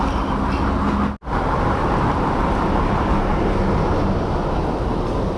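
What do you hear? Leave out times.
Steady, loud rumble of road traffic.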